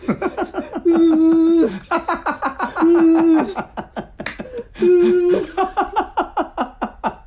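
Several people laughing hard in quick ha-ha pulses, broken by three long cries held at a steady pitch, with a single sharp click about halfway through.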